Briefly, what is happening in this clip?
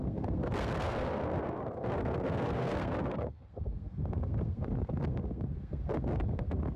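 Strong wind buffeting the microphone in loud gusts.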